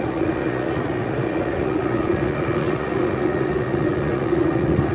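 Steady mechanical drone of a running machine: one constant hum-like tone over a noisy background, holding even throughout.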